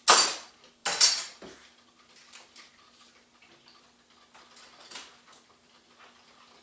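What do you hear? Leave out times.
Kitchen clatter of dishes and utensils being handled at a counter: scattered clinks and knocks.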